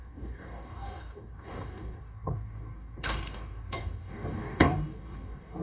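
Canning gear being handled: glass jars, pot and metal utensils clinking and knocking in a few separate sharp knocks, the loudest about four and a half seconds in, over a low steady hum.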